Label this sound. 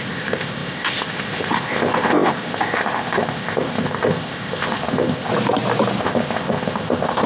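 plastic toy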